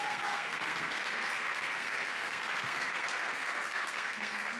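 Audience applauding steadily in an auditorium, a dense patter of many hands clapping that starts to thin out near the end.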